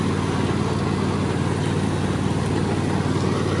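Cub Cadet XT1 LT46 riding lawn mower's engine running steadily while the mower is driven along. A man's voice starts just at the end.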